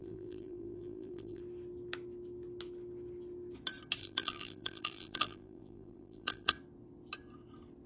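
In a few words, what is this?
spoon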